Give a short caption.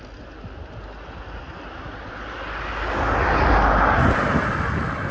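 A car passing on the road alongside.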